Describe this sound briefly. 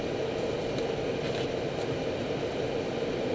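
Steady cockpit noise of an Airbus A319 taxiing: an even hum of engines at idle and ventilation, with a few faint clicks.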